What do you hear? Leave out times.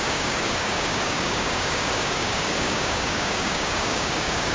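Loud, steady static hiss, an even noise with no tone or rhythm in it.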